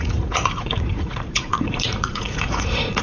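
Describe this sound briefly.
Close-miked chewing of crispy fried food: a string of small crunches and wet mouth clicks.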